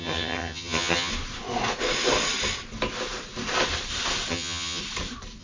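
Phillips screwdriver unscrewing a long plastic toilet-seat hinge bolt: faint rubbing and many small irregular clicks of plastic as it is turned.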